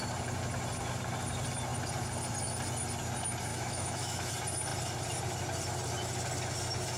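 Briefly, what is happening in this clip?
Shantui SD22 crawler bulldozer's diesel engine running steadily under load as the dozer pushes loose dirt. The sound grows gradually louder as the machine comes closer.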